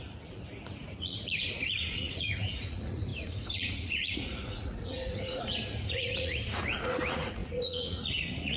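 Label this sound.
bird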